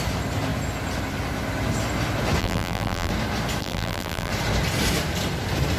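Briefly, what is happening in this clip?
Mercedes-Benz 1521 truck's OM366LA six-cylinder turbo-intercooled diesel idling steadily.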